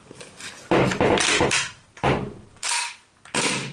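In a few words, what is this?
conversion kit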